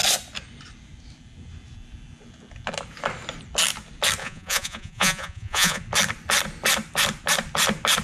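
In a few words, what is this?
ratchet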